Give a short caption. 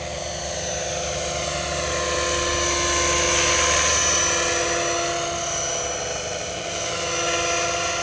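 Scale MD 500D radio-controlled helicopter in flight.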